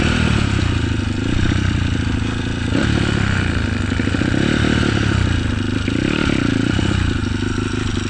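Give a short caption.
Bored-up and stroked Kawasaki KLX single-cylinder four-stroke dirt bike engine under hard riding, its pitch climbing and dropping repeatedly with throttle and gear changes.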